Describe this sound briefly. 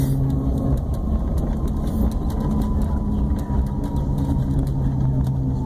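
Regional jet cabin noise just after touchdown: a steady rush of jet engines and airflow as the aircraft decelerates on the runway.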